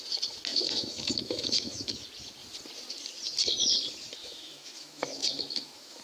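Pen scratching on paper in short, faint strokes as a line of an equation is written, with a few faint high chirps in the background.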